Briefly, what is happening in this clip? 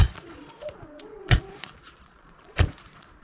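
Hand mattock striking into packed, stony earth while digging out a bank.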